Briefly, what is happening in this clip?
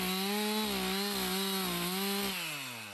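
Stihl MS 362 C 59 cc two-stroke chainsaw cutting old boards at high revs, its pitch dipping and wavering as the chain bites into the wood.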